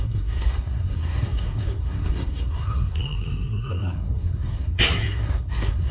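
Steady low room rumble with a single clear ding, held about a second, beginning about three seconds in. A short breathy sound comes just after the start and a louder one about four and a half seconds in.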